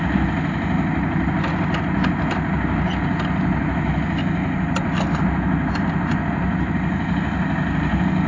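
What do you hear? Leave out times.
An engine idling steadily, with now and then a faint click of steel rebar being bent on a wooden jig.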